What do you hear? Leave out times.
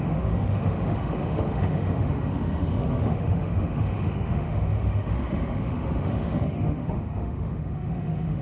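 DART Kinki Sharyo light rail trains running.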